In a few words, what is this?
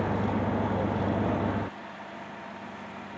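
fire truck engine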